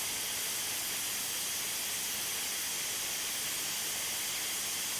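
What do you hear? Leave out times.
Gasless flux-core wire welding with a Parkside PIFDS 120 A1 inverter welder on 6 mm steel.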